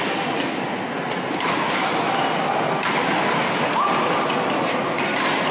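Badminton rackets striking a shuttlecock during a rally: a series of sharp cracks, the loudest about three seconds in, with a short squeak of a shoe on the court floor about four seconds in.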